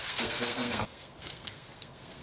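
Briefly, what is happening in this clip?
Vanity countertop being hand-sanded with 150-grit sandpaper to scuff the surface before epoxy.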